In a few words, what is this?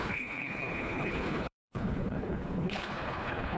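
whistle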